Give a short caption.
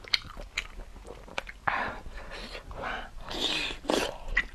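A person eating chewy hot pot intestines close to a lapel microphone: wet chewing and slurping with many short clicks and smacks.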